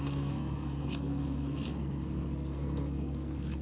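A steady low engine drone, with a few faint short scrapes.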